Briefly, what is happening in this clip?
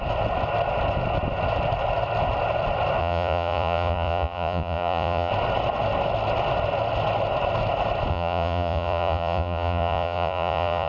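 Steady wind rush buffeting the microphone of a camera mounted on a road bicycle's handlebars as the bike descends a paved road at speed.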